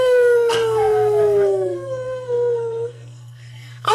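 Small chihuahua-type dog howling: long, drawn-out howls that slowly fall in pitch, breaking off about three seconds in, with a new howl starting near the end.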